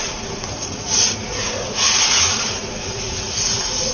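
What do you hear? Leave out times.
Roasted vermicelli being dropped by hand, a handful at a time, into boiling water in an aluminium kadai: a string of short, irregular swishes and rustles.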